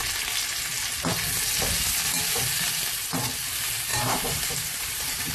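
Sliced mushrooms sizzling in hot olive oil in a pan, stirred with a spatula that scrapes and knocks against the pan a few times.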